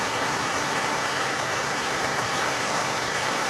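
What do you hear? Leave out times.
Tractor engine running steadily, loud and unchanging throughout.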